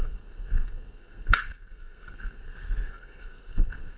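Rustling and crunching through dry, harvested corn stubble with a low rumble on the microphone, broken by two sharp snaps, one about one and a half seconds in and one near the end.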